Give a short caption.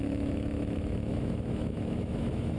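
Carburetted Honda Varadero 1000 V-twin engine running on the move, with steady wind rush over the microphone. Its pitch climbs gently a few times as the bike accelerates.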